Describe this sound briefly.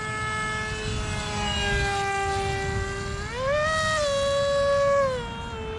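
RC foamboard plane's electric motor and propeller whining in flight. The pitch sags slightly.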